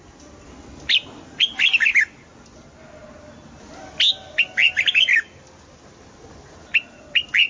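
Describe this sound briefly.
Red-whiskered bulbul singing.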